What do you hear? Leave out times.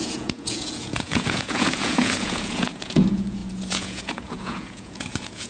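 Reformed gym chalk being crushed and crumbled: a run of crisp crunches and crackles broken by sharp clicks and clinks against a hard dish.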